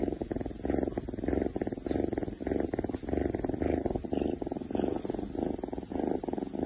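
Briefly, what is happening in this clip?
Oriental Shorthair cat purring: a steady run of rapid pulses.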